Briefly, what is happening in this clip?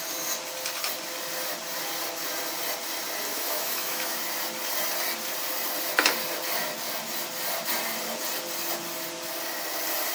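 Sandpaper rubbed by hand back and forth over carved wood: a continuous scratchy rasping.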